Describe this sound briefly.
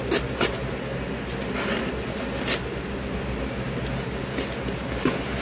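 Cardboard shipping box being handled and worked open by hand: scattered scratching and rustling with occasional clicks.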